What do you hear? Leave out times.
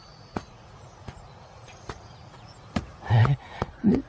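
A series of about eight sharp, irregular taps and clicks, loosely like footsteps on a hard path, over a low background hiss.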